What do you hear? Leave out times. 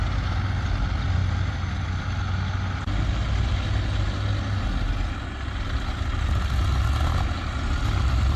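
Heavy diesel engine running steadily, its revs swelling up and back a few times, as of a working machine.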